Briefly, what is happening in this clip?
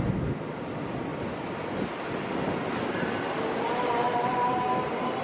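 A CC206 diesel-electric locomotive runs through at speed.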